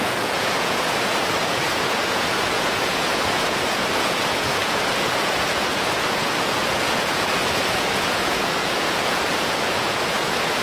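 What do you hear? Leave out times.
Steady rush of fast-flowing water, an even unbroken hiss that holds the same level throughout.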